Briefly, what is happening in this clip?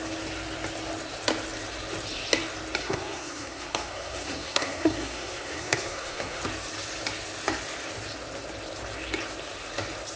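Meat being stirred in a rice cooker's inner pot: the utensil scrapes and knocks against the pot at irregular moments over a steady sizzle of the meat cooking in a little broth.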